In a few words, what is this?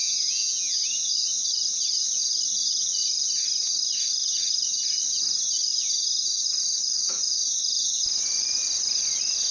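insects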